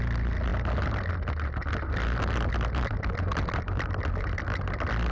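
Small go-kart engine running hard close to the kart-mounted microphone, very loud, with rattling and jolting from the frame and wind over the mic as the kart drives across the grass. It jumps sharply in loudness right at the start.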